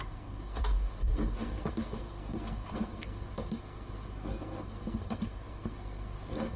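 Irregular computer mouse clicks and keyboard key presses, short and fairly quiet, with one louder click about half a second in.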